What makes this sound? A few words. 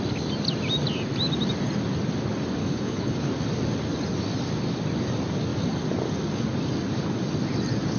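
ambient noise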